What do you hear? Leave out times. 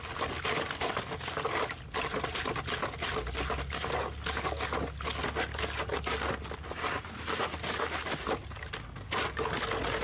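Hands scrubbing and rubbing a snake carcass in a plastic basin of water, with constant splashing, sloshing and wet slapping.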